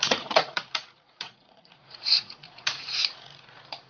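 Two Beyblade Burst spinning tops, Legend Spryzen S3 and Alter Cognite, clashing in a plastic Beyblade Burst stadium: a quick run of sharp clicking hits in the first second, then scattered single hits and a couple of brief scrapes.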